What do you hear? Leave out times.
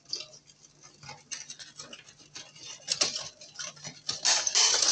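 Several longhorn beetles in a clear plastic container making irregular short scratchy clicks and rasps.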